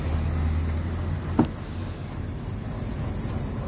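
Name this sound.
bus engine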